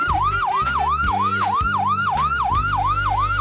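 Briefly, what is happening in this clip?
Ambulance siren in a fast yelp.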